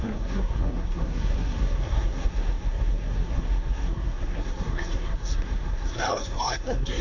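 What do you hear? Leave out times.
Twin-turbo C8 Corvette's LT2 V8 heard from inside the cabin at speed: a loud, dense rush of engine, exhaust, tyre and wind noise with no clear single engine note.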